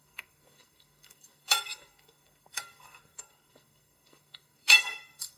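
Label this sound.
cutlery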